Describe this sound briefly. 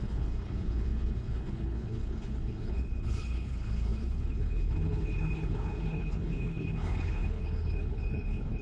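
Mercedes-Benz Actros SLT heavy-haul truck with a Goldhofer low-loader reversing.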